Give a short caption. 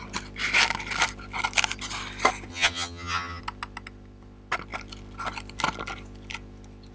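Fingers scratching, tapping and handling a small kraft cardboard box held right against a clip-on lapel microphone, making irregular crackly scrapes and clicks over a steady low electrical hum.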